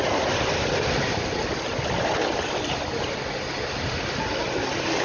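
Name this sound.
ocean waves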